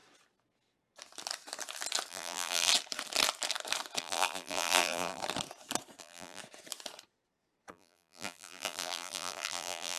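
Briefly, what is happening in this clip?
Crinkling and tearing of a silver foil trading-card pack as it is taken out of its small cardboard box and torn open by hand. The crackling comes in irregular bursts.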